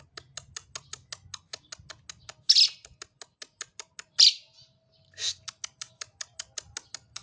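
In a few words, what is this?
lovebird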